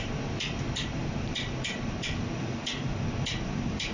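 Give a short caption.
Hand winch cranked to hoist a split air-conditioner outdoor unit on a rope.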